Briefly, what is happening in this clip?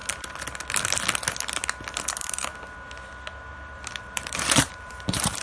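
Crinkly plastic snack packaging being handled and turned over, crackling in bursts with quiet pauses between, with a few sharp clicks and a faint steady high whine underneath.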